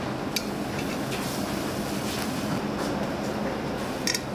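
Steady rushing kitchen background noise with a low hum underneath, and two light clicks, one just under half a second in and one near the end.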